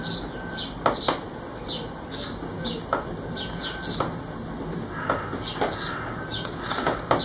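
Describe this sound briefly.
Small garden birds (house sparrow, blue tit) at a plastic tube seed feeder: irregular sharp taps and clicks from pecking at the feeder ports, landing and wing flutters, with a few short chirps.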